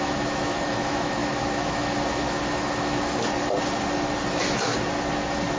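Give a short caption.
Dental handpiece with a round bur cutting into a plastic typodont tooth: two spells of high, hissing whine whose pitch wavers and glides as the bur is pressed and eased off, over a steady low hum.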